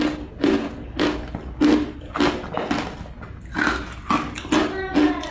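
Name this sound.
ice chewing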